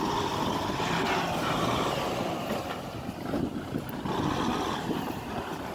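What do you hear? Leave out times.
Kubota M6040SU tractor's diesel engine running under load as it works through loose sandy soil, the revs swelling and easing several times.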